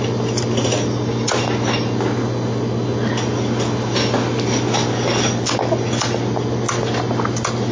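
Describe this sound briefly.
Scattered sharp clinks and taps of a fork against a dish during a baby's meal, about a dozen spread out.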